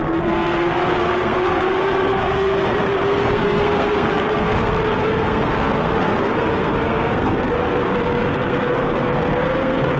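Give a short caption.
Metro train pulling away and speeding up through a tunnel.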